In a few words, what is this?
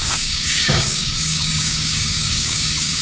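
frying egg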